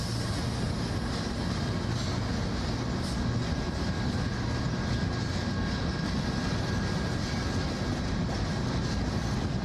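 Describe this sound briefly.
Empty grain hopper cars of a freight train rolling steadily past, a continuous noise of steel wheels running on the rails, with a thin steady high tone above it.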